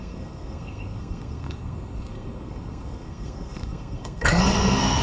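Low, steady background noise, then about four seconds in the motors of a GEPRC Cinelog 35 cinewhoop drone spin up with a loud whine that wavers in pitch as throttle is applied for takeoff.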